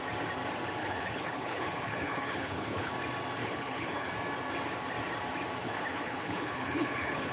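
Desktop FDM 3D printer running: its stepper motors whine in short rising and falling tones as the print head moves back and forth, over a steady fan hum, with a brief click near the end.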